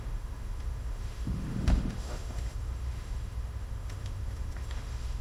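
A low steady hum with no speech, broken by a soft thump about one and a half seconds in and a single short, sharp click near the end.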